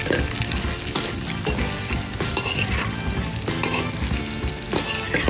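Metal spatula scraping and clinking against a wok as fish pieces are stir-fried, with a sharp clink every second or so over a steady sizzle.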